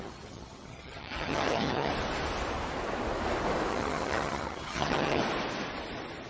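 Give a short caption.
Small waves breaking and washing up a sandy beach.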